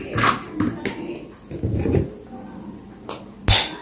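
Eggs being cracked over a glass bowl: light clicks and shell handling, with one sharp knock near the end as an egg is struck to break it.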